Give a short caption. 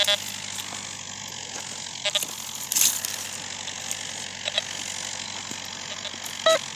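Metal detector sounding its target tone.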